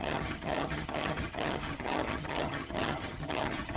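Hand-pulled string vegetable chopper worked in quick repeated pulls, each pull a whirring rattle of the blades spinning through chopped vegetables, about two to three pulls a second.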